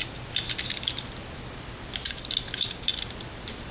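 Light, scattered clicks and ticks from a small die-cast toy truck being handled in the fingers. They come in little clusters of a few at a time.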